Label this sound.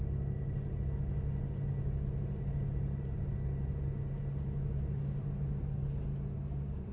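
bus engine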